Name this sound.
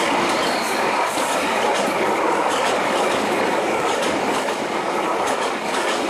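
train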